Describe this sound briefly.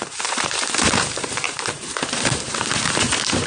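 Plastic courier mailer and bubble wrap crinkling, rustling and tearing as a parcel is unwrapped by hand, the bubble wrap cut open with scissors. The rustling comes in irregular bursts.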